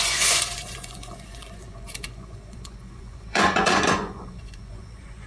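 Boiling water poured into a stainless steel pot of cooked vegetables, a rushing hiss that ends about half a second in. About three and a half seconds in, a quick run of sharp metal clinks and knocks of pots on the stove.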